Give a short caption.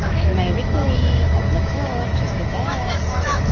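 Coach interior while driving: a steady engine and road drone.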